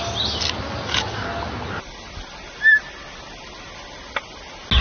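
Birds chirping in the background, with short, curving high calls over a light outdoor hiss. After a sudden drop in level there is a single short, high chirp about three seconds in.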